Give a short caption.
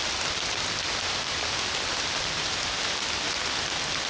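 Steady rain falling on forest foliage: an even hiss with many separate drops heard as small ticks throughout.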